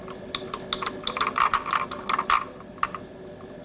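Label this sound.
clicks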